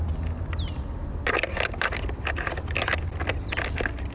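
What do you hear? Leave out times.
Steady low rumble.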